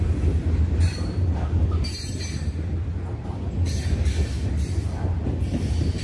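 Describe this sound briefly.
Freight train of covered hopper cars rolling past close by.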